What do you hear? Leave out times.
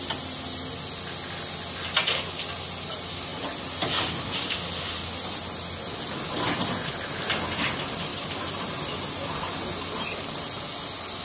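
Side-tipping ballast wagon standing tipped after dumping old ballast: a steady high hiss over a low hum, with scattered clicks and knocks of stones.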